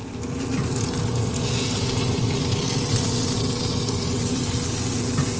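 An 80/20 ground-beef patty sizzling on hot grill grates directly over a pellet fire, with bacon frying alongside. A short knock comes right at the start, and the sizzle grows louder from about half a second in and holds steady.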